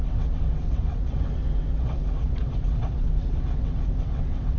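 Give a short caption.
Pencil scratching on paper in many short shading strokes.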